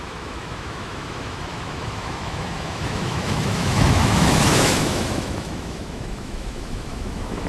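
Ocean waves washing on a shore: a steady rush of surf that swells into one louder breaking wave about three and a half to four and a half seconds in, then draws back.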